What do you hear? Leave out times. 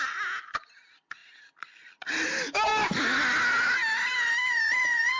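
A person laughing loudly in quick bursts.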